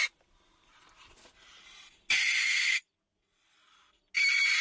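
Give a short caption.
River otter screaming.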